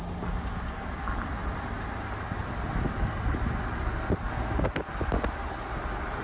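Road noise inside a moving vehicle's cabin: a steady low rumble of tyres and engine. A few sharp knocks come about four to five seconds in.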